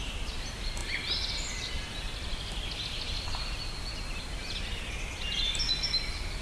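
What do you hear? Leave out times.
Steady background hiss with scattered faint, short bird chirps and a thin steady high whine.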